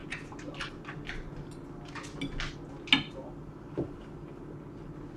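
Close-up eating sounds: wet chewing with small mouth clicks, then a fork set down on a plate with a sharp clink just before 3 seconds in, followed by a softer knock.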